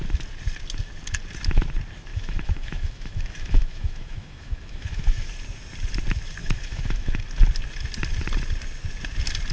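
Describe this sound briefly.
A mountain bike ridden fast down a dirt trail: a steady rumble of tyres on the ground with the bike rattling and knocking over bumps.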